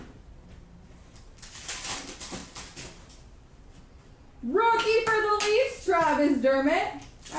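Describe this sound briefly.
A box of hockey trading cards being opened by hand: foil pack wrappers and cardboard crinkling and tearing in short bursts, with cards clicking as they are handled.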